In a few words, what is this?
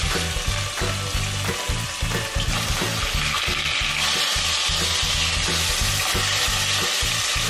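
frying fish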